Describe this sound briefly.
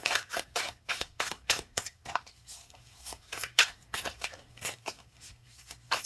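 A deck of stiff tarot cards being shuffled by hand.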